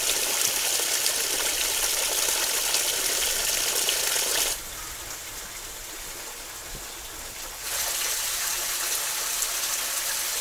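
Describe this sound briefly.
Running water trickling steadily. Its sound changes abruptly a few times.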